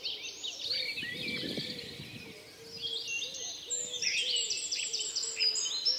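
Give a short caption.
Several birds singing and chirping at once, a dense overlapping chorus of quick trills and chirps.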